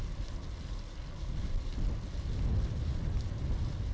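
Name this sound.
wind noise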